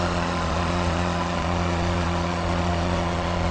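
Monarch 10EE toolroom lathe running steadily with its spindle turned down to about 600 rpm on the thyratron vacuum-tube variable-speed drive: an even machine hum with several steady tones.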